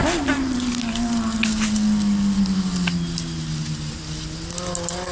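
A flying insect's wings buzzing steadily, the pitch slowly sagging lower and rising again near the end, with a few faint sharp clicks.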